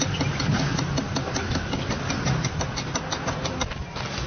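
Machinery running with a steady low hum and rapid, fairly regular clicking, several clicks a second. The sharpest click comes about 0.5 s in.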